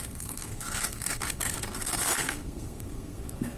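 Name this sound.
plastic wrapper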